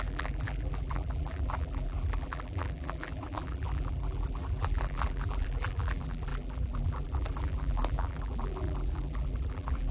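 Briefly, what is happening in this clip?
Pet rabbits chewing raw vegetables, mainly a carrot: a rapid, irregular run of small crisp crunching bites, picked up close by a clip-on microphone, over a low steady hum.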